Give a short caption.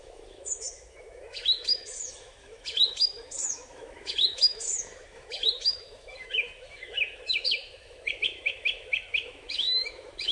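Wild birds singing: a dense chorus of short, high chirps and whistled notes, many sweeping sharply in pitch, repeated in quick runs throughout, over a faint low steady hum.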